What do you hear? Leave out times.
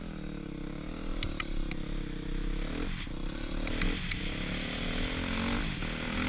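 Husqvarna TC250 single-cylinder four-stroke motocross engine under way, its note climbing and falling as the throttle is opened and shut.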